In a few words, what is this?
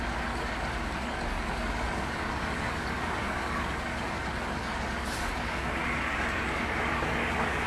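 wheel loader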